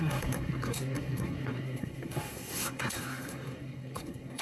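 Small metallic clicks and scrapes of a heated putty knife being worked through silicone along a door's metal trim and glass, with a couple of sharper clicks about three seconds in and another near the end, over a steady low hum.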